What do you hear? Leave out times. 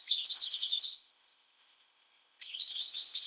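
European goldfinch singing in a cage.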